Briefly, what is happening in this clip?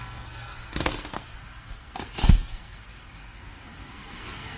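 Two short knocks over a steady outdoor background.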